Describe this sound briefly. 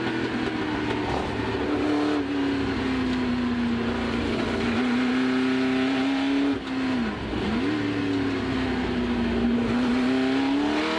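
Ford GT40 Mk1's small-block V8 heard from inside the cockpit at racing speed.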